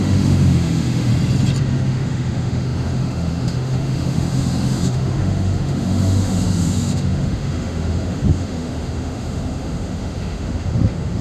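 Engine of a loaded light dump truck running steadily at low revs as it rolls slowly down a rough dirt track, with intermittent bursts of hiss and a single sharp knock about eight and a half seconds in.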